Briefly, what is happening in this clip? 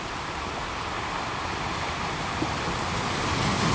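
Ocean surf.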